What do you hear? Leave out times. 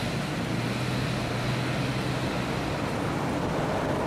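Alstom Citadis 402 tram approaching on street track.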